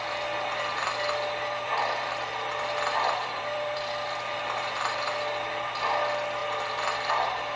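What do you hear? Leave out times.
O gauge operating crane car swinging its boom: a small motor and gears running with a grinding, ratchet-like sound and a steady hum.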